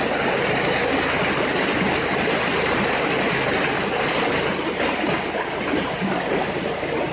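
River water rushing steadily over rocks, an even hiss.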